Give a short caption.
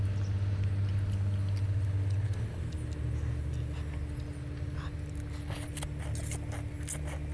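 Metal fork and ladle clinking and scraping against a steel wok of seblak while eating, in scattered sharp clinks, over a steady low hum.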